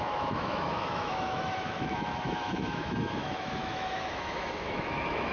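Twin jet engines of an airliner whining steadily at the runway end, their pitch rising slowly over the last few seconds as they spool up for takeoff. Wind buffets the microphone with a gusty low rumble.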